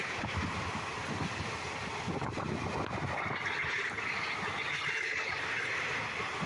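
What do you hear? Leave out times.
Air-conditioned coaches of the Puri–Yesvantpur Garib Rath express running past close by at speed: a steady rush of steel wheels on the rails, with a few short clacks.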